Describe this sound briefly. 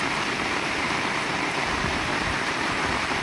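Heavy rain falling steadily, a dense even hiss.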